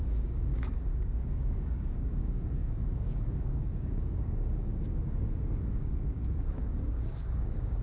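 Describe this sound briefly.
Steady, loud low rumble of outdoor noise.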